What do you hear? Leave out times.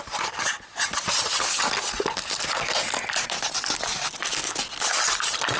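Plastic blister pack on a cardboard backing card being cracked and torn open by hand.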